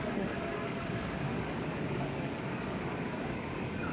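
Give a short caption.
Steady rumbling din of an indoor swimming pool hall: the noise of moving water and the busy hall around it.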